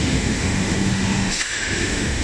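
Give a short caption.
Machinery of a plastic-bottle production and packing line running: conveyors and an automatic bottle packaging machine giving a loud, steady mechanical din with a high hiss and occasional clicks.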